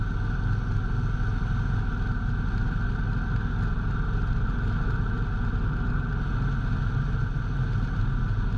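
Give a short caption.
Motorcycle engine running steadily at cruising speed, heard from on the bike.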